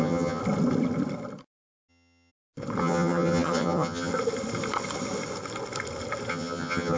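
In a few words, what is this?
scuba bubbles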